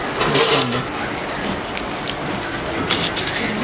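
Polished gemstone cabochons clicking and clattering against one another as a hand sifts through a tray of them, in two flurries, about half a second in and again just after three seconds, over a steady background hiss.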